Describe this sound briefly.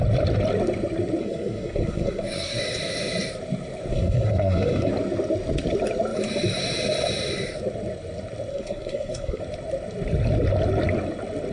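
Scuba regulator breathing, heard underwater.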